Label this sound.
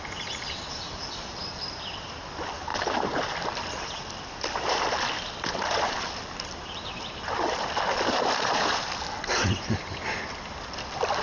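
fish splash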